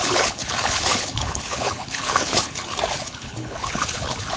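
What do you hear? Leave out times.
Hands and bare feet working through wet mud and shallow water, with irregular squelching, sloshing and small splashes as the mud is groped and scooped.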